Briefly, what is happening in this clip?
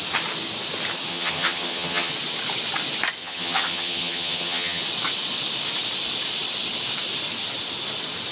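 Steady high hiss of outdoor background.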